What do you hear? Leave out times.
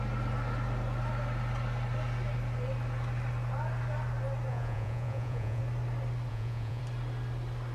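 A steady low hum runs through at an even level, with faint indistinct voices in the background.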